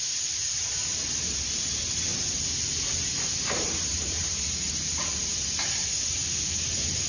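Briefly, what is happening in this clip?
Chef's knife cutting vegetables on a cutting board.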